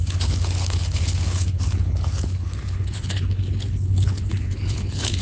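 Dry fallen leaves rustling and crackling as hands rummage in the leaf litter and pull wild yellow mushrooms from the forest floor, with irregular crisp crinkles over a steady low hum.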